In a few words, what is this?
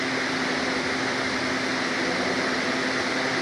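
machine hum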